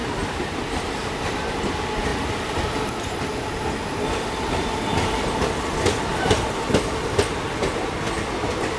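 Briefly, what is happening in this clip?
Indian Railways passenger coaches rolling past as the train pulls out of the station, a steady rumble of wheels on rail.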